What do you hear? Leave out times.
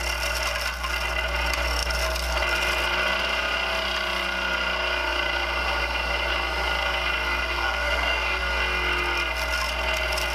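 3D-printed plastic gear train, a five-stage step-up driven by an electric motor, spinning at high speed with a loud, high-pitched whine and hiss that drifts slightly upward in pitch.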